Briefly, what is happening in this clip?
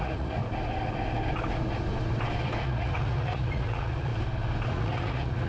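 Alpine coaster sled running along its steel tube rails: a steady low rolling rumble from the wheels on the track, with scattered clicks and rattles.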